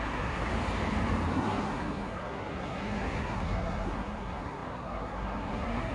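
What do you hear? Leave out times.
Road traffic: several cars pass one after another, each one swelling up and fading away.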